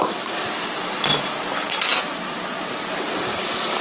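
Ground pork and vegetables sizzling faintly in a frying pan, with a few light clinks and knocks of kitchen utensils or containers being handled, the clearest a little over a second in and again about two seconds in.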